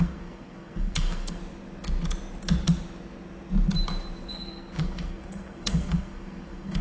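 Scattered, irregular clicks and taps of a computer mouse and keyboard, with a few soft low thuds between them.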